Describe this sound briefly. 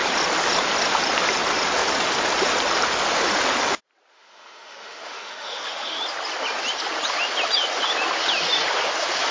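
Steady rush of flowing river water.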